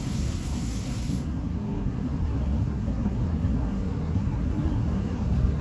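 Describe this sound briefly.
Gravity-feed paint spray gun hissing in long passes as pearl white paint goes onto car bumper covers. The trigger is let off for short breaks.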